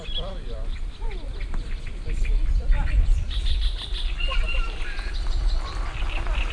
Morasko, close to Campus UAM, Moraskie ponds - teenager ducks
(binaural) many different birds sharing space around the pond. a group of young ducks running right by my feet. as usual plenty of people resting at the pond, walking around, feeding the birds.